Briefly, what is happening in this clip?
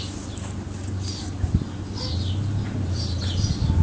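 Birds chirping.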